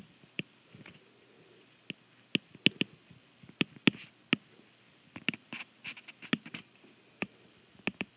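Stylus tip tapping and clicking against a tablet screen while handwriting, a string of irregular sharp ticks.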